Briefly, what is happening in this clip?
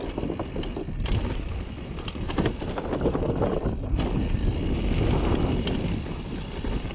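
Downhill mountain bike ridden fast over a dirt and rock trail: tyres rolling and crunching on the dirt, with the bike rattling and clattering over bumps and a steady low rumble.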